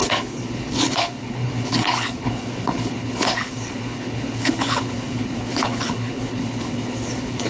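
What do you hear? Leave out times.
Chef's knife chopping and slicing on a wooden cutting board.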